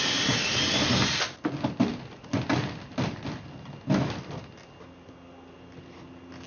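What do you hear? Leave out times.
Cordless drill boring upward through vinyl soffit into a wooden 4x4.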